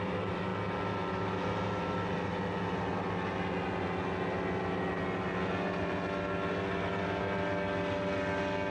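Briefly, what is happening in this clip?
Powered paraglider's paramotor engine and propeller droning steadily overhead, the pitch shifting slightly as it flies; late on the pitch rises a little and holds.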